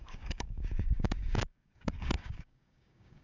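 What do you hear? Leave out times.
Handling noise on the camera: skin rubbing and knocking against the camera body and its microphone.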